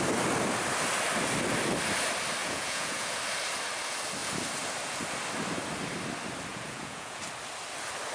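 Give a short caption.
Wind buffeting the microphone over a steady wash of surf, in uneven gusts.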